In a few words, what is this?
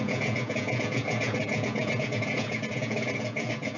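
car engine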